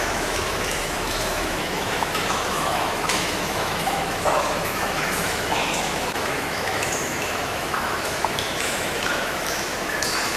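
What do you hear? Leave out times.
Hot-spring water running and splashing into a tiled indoor bath, as a steady wash of water with irregular echoing drips and plinks.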